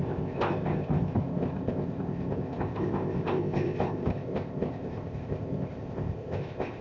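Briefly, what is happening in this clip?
Unpowered narrow-gauge slate wagons freewheeling downhill under gravity, with no engine: steel wheels running steadily on the rails, with frequent clicks over the rail joints.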